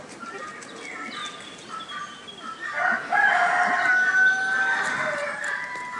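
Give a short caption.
A cock bird crowing.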